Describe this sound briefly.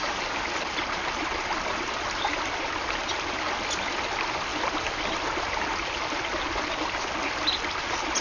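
A stream flowing steadily, with a continuous rush and trickle of water. Scattered brief, high bird chirps sound over it.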